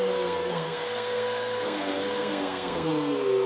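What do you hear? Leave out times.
Helix Turbo upright vacuum running on carpet with a steady motor whine, its sound swelling and dipping as it is pushed back and forth.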